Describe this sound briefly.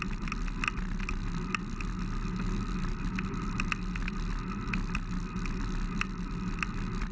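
Steady wind rumble on the microphone of a handlebar-mounted camera on a road bike riding at speed.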